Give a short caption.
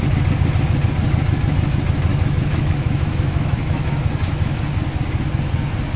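Band sawmill running, its blade cutting lengthwise through a teak log: a steady low machine hum under a continuous hiss of the cut.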